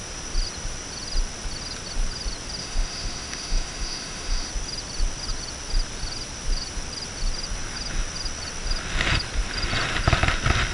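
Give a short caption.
Outdoor wind and handling noise on a head-mounted action camera: irregular low thumps, with a faint, evenly repeating high ticking over a steady high tone.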